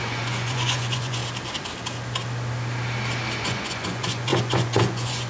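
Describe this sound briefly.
Paintbrush scrubbing and dabbing paint onto watercolour paper.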